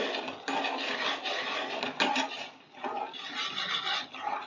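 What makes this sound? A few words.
spoon stirring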